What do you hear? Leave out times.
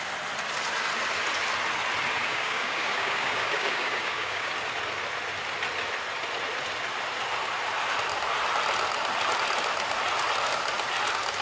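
Model trains running on the layout track: a steady whirr of small locomotive motors and wheels rolling on the rails.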